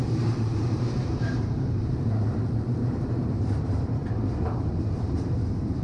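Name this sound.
freight train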